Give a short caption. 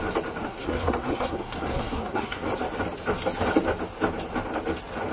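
Front-loading washing machine on its wash cycle: the drum motor hums steadily while the drum tumbles laundry through soapy water, with irregular sloshing and soft knocks.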